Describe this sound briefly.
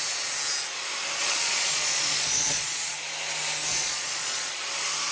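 Angle grinder with a 60-grit flap disc grinding the steel face of a double-bit axe head.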